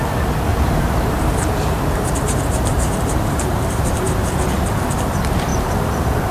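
Indian ringneck parakeet scratching and clicking with its beak as it chews, a quick run of small high ticks from about one and a half seconds in until about five seconds, over a steady low rumble.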